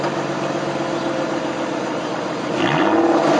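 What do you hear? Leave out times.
Aston Martin Virage's V12 idling steadily.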